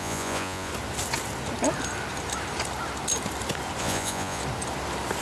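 A horse's hooves stepping a few times on sandy dirt as she is turned around on a halter: faint clicks and soft steps, the sharpest about three seconds in.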